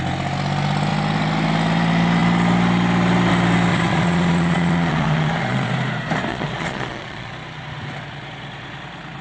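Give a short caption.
John Deere 5050D tractor's three-cylinder diesel engine working under load as it pulls a loaded trailer of earth up a slope.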